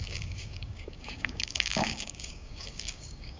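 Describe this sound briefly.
Husk leaves being torn and peeled by hand off a freshly picked ear of maize: a run of crackling and rustling.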